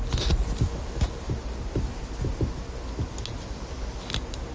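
Camera handling noise: soft bumps and rustling as the camera is moved and settled, with a few sharp clicks.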